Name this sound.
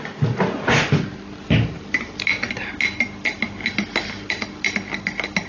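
spoon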